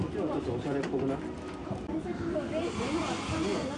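Indistinct chatter of several people talking at once in a busy shop, with a brief hissing rustle near the end.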